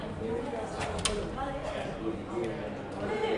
This audio shows the different sounds that we can hear outside the library of the the library of the Faculty of Philosophy of the University.
You can hear:
- Sound of the door opening
- Door slaming shut
- The sound of the anti-theft system with the door open
- The sound of the anti-theft system with the door closed
- Background voices
Gear:
- Zoom h4n
- Cristina Ortiz Casillas
- Erica Arredondo Arosa
- Carlos Segura García
Madrid, Spain, 27 November 2018